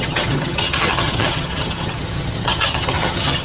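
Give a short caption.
A paper sticker sheet crinkling and flexing while fingernails pick at a sticker's edge to peel it off its backing: scattered small clicks and rustles.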